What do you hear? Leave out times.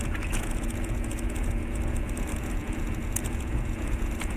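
Car running slowly along a wet, rough road, heard from inside the cabin: a steady low engine and road rumble with tyre noise on the wet surface, and scattered knocks and clicks over the bumps.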